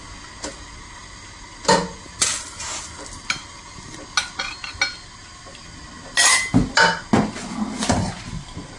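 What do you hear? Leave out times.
A metal ladle and a stainless steel canning funnel clink sharply against glass canning jars as hot brine is ladled into jars of sliced squash.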